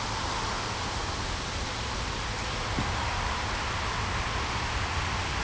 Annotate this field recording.
trigonometrischer punkt am weißen stein, udenbreth, eifel, belgische grenze, 05.07.2008, 17:10, wikipedia: Mit seinen 692 m ü. NN ist der Weiße Stein nicht nur der höchste Berg von Rureifel bzw. Nordeifel und die höchste Erhebung des linksrheinischen Nordrhein-Westfalen, sondern auch die zweithöchste Erhebung in Belgien, obgleich seine höchste Stelle (vermutlich) wenige Meter östlich der B 265 auf deutschem Gebiet liegt. Sie befindet sich an einer nicht genau gekennzeichneten Position innerhalb eines bewaldeten Bereichs, der die hiesig ovalförmige 690-Meter-Höhenlinie übersteigt und etwas nordwestlich von dem an der kleinen Zufahrtstraße rund 60 m west-nordwestlich eines Wasserbehälters bzw. nördlich eines Parkplatzes auf 689,4 m ü. NN befindlichen trigonometrischem Punkt liegt.